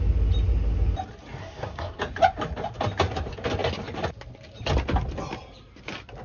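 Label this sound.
trailer jack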